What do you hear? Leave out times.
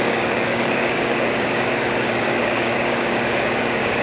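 Propeller aircraft running steadily: an even whirring hum with a couple of held tones that does not rise or fall.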